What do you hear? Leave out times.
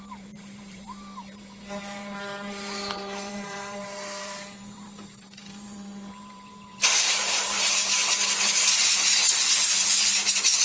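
CNC router spindle running at about 12,000 RPM with a steady hum while an end mill cuts lettering into a wooden board.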